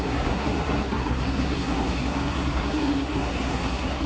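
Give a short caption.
Komatsu D20P crawler bulldozer's diesel engine running steadily as it works.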